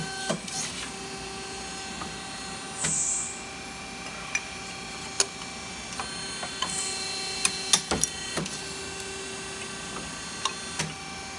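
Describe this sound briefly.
Metal-forming press with a tube-flattening die set running with a steady motor hum.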